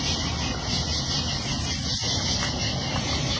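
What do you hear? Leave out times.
Crickets chirping in a steady fast trill over a constant low hiss.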